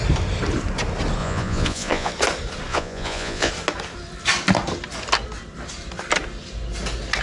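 Irregular light clicks and knocks, a dozen or so over several seconds, from items being picked up and handled on a sale table, over a low rumble.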